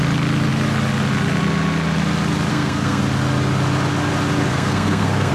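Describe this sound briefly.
Zero-turn riding lawn mower with a 60-inch deck running steadily while mowing, its engine hum under a constant rushing noise from the blades.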